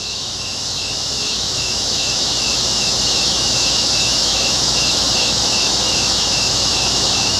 Soundscapes > Nature
Captured on 8-12-25 during a hot summer night.